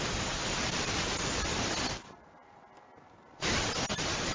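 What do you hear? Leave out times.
A DeWalt drill spinning a polishing pad against a plastic headlight lens while buffing it with polishing compound.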